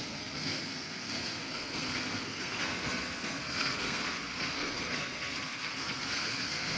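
A car wading slowly through floodwater: a steady rushing swish of water churned up by the wheels, over the low running of the engine.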